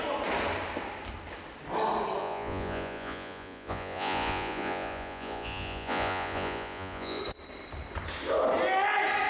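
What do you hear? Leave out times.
Badminton play in a large sports hall.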